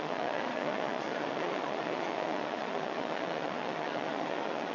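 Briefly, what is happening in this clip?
Steady, indistinct murmur of many people talking at once across a large legislative chamber, with no single voice standing out.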